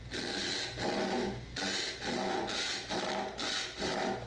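Hand saw cutting the shoulders of a tenon in wood, with about seven even push-and-pull strokes, roughly one and a half per second.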